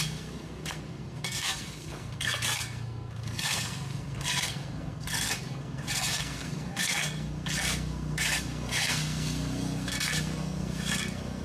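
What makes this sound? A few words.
scraping tool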